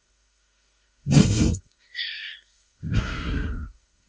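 A man breathing out hard twice into a close headset microphone, the two breaths about a second and a half apart, with a quieter hiss of breath between them.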